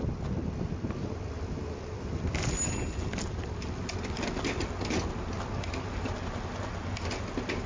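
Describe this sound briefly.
Bicycle riding noise picked up by a bike-mounted action camera: a steady low rumble of wind and tyres on the road.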